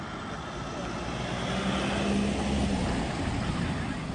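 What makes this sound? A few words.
vehicle engine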